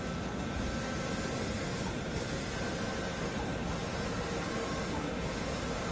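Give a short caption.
Stormjet SJ-3180TS wide-format printer running while printing: a steady mechanical whir with a few faint steady tones.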